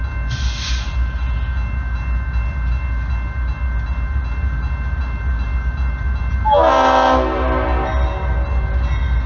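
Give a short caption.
Norfolk Southern diesel freight locomotive's multi-chime air horn blowing for a grade crossing as the train approaches, over the low rumble of its engine growing louder.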